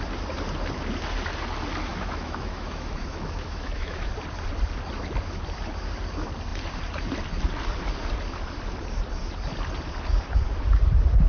Sea against shore in secret cove - crete
Sound of sea against shore in secret cove in Crete
beach, coast, Field-recording, lapping, ocean, sea, sea-shore, seashore, seaside, shore, surf, water, wave, waves